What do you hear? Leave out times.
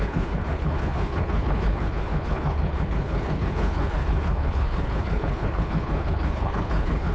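Small fishing boat's engine idling steadily, with a rapid, even low pulse.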